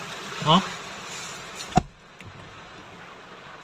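Heavy rain on a moving vehicle, heard from inside the cabin as a steady hiss of rain and road noise. A single sharp knock comes about two seconds in, and after it the noise is quieter.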